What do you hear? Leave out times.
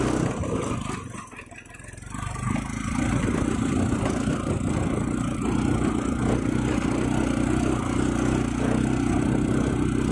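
Motorcycle engine running as the bike rides over a rough, rocky dirt track.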